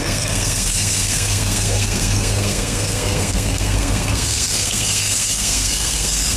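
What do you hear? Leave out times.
Badjia fritters deep-frying in hot oil in an aluminium frying pan.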